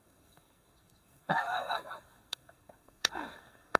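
A short, wavering whistle-like call about one and a half seconds in, followed by a few sharp clicks, over otherwise quiet surroundings.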